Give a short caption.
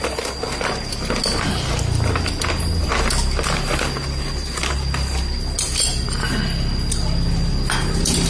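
Metal 1.9-inch RC crawler beadlock wheels clinking and knocking as they are handled and set down in their foam trays, with scattered sharp clicks and the rustle of plastic packaging.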